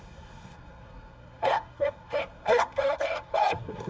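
A chicken clucking: a quick run of about seven short clucks that starts about one and a half seconds in and lasts about two seconds.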